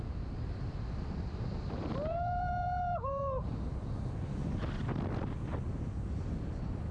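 Wind buffeting the microphone on a downhill ride, a steady loud rumble. About one and a half seconds in, a held pitched tone sounds for about a second and a half, dropping a step just before it stops.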